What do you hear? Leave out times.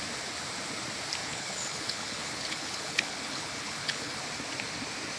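Steady rushing of flowing water from a forest stream, with a few small sharp clicks scattered through it.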